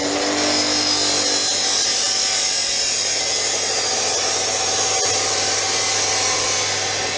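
DeWalt abrasive chop saw cutting through steel exhaust pipe: a loud, steady grinding shriek that cuts off near the end.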